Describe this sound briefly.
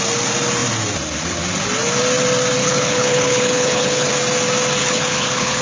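Mitsubishi Jeep's 4DR6 diesel engine revving under load as it pushes through deep mud.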